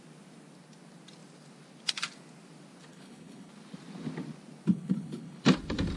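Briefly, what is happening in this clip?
A few sharp, scattered clicks as a casting rod and reel are handled.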